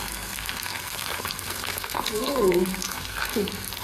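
Momos shallow-frying in hot oil in a wok: a steady sizzle with scattered small pops and crackles. A brief voice sounds a little past halfway.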